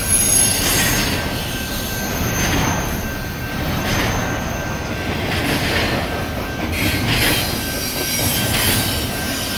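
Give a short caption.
Double-stack intermodal freight cars rolling past at speed: a continuous rumble of steel wheels on rail.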